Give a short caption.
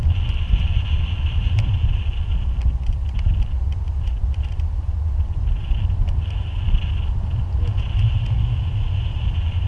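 Wind rushing over the microphone of a camera held out in flight under a tandem paraglider: a steady low rumble.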